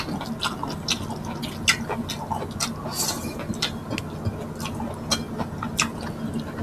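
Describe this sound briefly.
A person chewing and eating a mouthful of sinigang with salmon head and shrimp close to the microphone, with many short clicks throughout. A steady low hum runs underneath.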